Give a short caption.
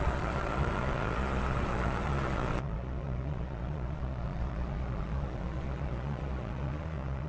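The Hitachi Zaxis 350LCN-3 excavator's six-cylinder diesel engine idling steadily, heard close.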